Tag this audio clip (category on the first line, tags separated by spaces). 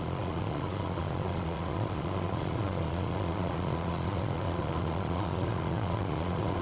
Sound effects > Objects / House appliances
calefactor household pinknoise quietBarcelona space-heater spaceheater